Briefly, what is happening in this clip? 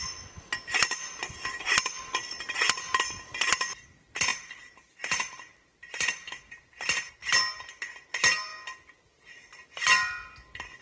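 Sand-point well being driven by hand: a steel driver slammed down onto the steel well pipe's drive cap, each blow a ringing metal clank.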